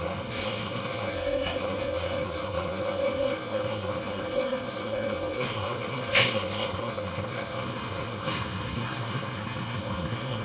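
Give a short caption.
Automatic car wash machinery heard from inside the car: a steady rush of water and running equipment with a constant hum, and scattered knocks and clicks.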